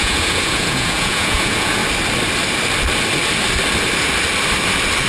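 Steady rushing of a small canyon waterfall cascading over granite, with a few dull low knocks, the loudest about three seconds in.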